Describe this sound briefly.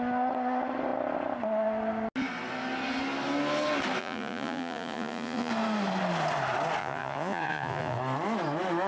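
Peugeot 207 S2000 rally cars' naturally aspirated 2.0-litre four-cylinder engines revving hard at full rally pace.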